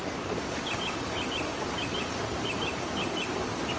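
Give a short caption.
River water rushing steadily.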